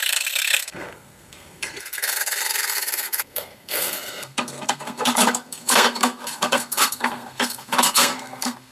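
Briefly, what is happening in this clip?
Steel parts being handled and assembled on a metal workbench: nuts and bolts clinking, metal pieces knocked and set down, with stretches of rubbing and scraping between the short knocks.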